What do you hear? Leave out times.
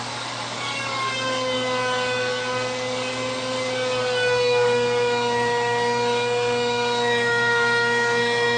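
Handheld wood router running at high speed with a steady high whine, trimming the edges of drawer fronts flush into a straight line.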